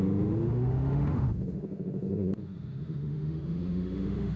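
Benelli TNT 600i's four-cylinder engine with a modified exhaust, accelerating hard: it climbs in pitch for about a second and a half and drops off. It then climbs again.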